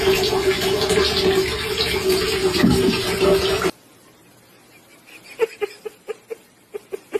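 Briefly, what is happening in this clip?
Bathwater splashing and running with a steady hum underneath.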